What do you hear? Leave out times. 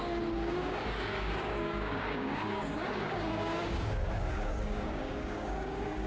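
Drift car engine revving up and down at high rpm as the car slides sideways, with the rush and squeal of spinning tyres.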